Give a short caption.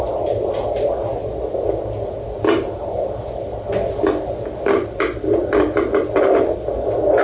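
Handheld fetal Doppler monitor on a pregnant belly, giving a steady whooshing through its speaker as the probe searches for the baby's heartbeat.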